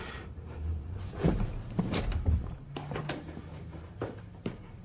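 A wooden wardrobe door being opened and things inside it handled: a string of separate knocks and clicks, the sharpest about two seconds in with a brief high ring.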